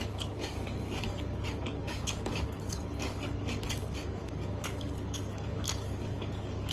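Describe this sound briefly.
Close-miked chewing of rice and mutter paneer eaten by hand, with many short sharp mouth clicks and smacks. A steady low hum runs underneath.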